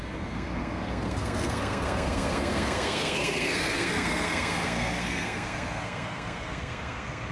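A motor vehicle passing on a street over a steady background of city traffic. Its sound swells to a peak about halfway through, then fades as its pitch falls while it goes by.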